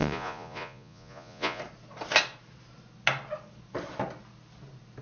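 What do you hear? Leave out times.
Steel scissors and a pen being picked up and set down on a wooden tabletop, and a large cotton cloth being spread over the table: a run of about seven separate knocks and clatters with quiet gaps between them.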